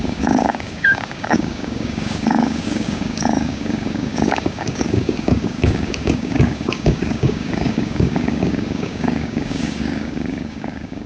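Tabby kitten purring steadily while being stroked, a low rumbling purr close to the microphone, with some rubbing of hand on fur. The purr fades out over the last few seconds.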